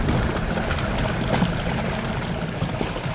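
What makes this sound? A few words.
outboard motor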